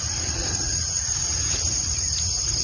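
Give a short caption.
Steady high-pitched chorus of crickets, with a low rumble underneath and a few faint clicks.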